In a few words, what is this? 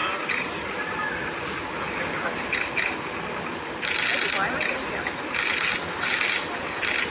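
insects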